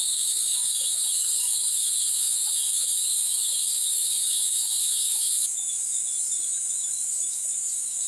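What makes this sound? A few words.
insects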